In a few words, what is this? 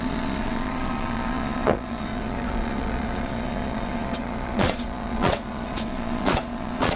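nail gun, hammer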